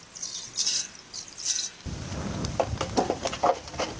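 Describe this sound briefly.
Water pours from a metal pipe into a large metal pot.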